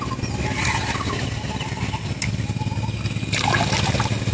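Hooked fish thrashing at the water surface, a short splash about three and a half seconds in, over a steady low hum.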